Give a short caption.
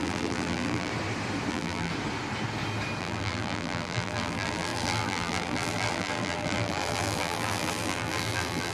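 Double-stack intermodal container train rolling past, with a steady rumble and clatter of wheels on the rails.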